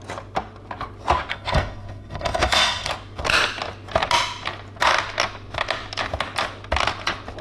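Plastic back case of a Hummer H2 instrument cluster being pressed onto the housing, its clips snapping into place: a run of light plastic clicks and knocks, with four sharp snaps in the middle, a little under a second apart.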